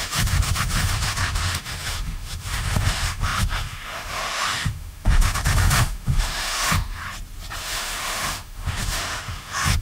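Microfiber cloth wiping a fabric car seat cover, a soft rubbing in uneven strokes with short pauses, as foam upholstery cleaner is wiped up.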